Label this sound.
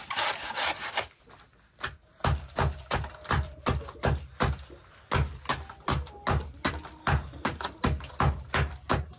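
sawing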